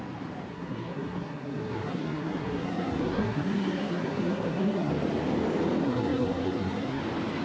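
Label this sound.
traffic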